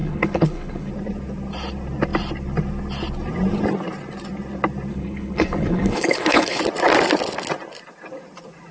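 A Jeep crawling up a rocky hill: its engine runs low and steady under light throttle, with scattered sharp knocks and clunks of tyres and chassis on rock. About six seconds in comes a loud burst of scrabbling and crunching with two hard knocks, which then drops away.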